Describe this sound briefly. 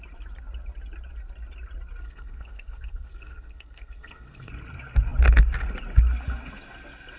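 Underwater sound through a camera housing.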